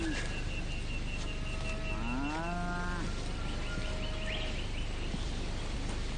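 Cattle mooing: one call trails off just after the start, and another rises and holds for about a second, some two seconds in, with a fainter call following.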